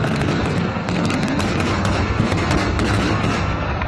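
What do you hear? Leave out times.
Fireworks display: aerial shells bursting in a rapid, almost continuous barrage of overlapping booms.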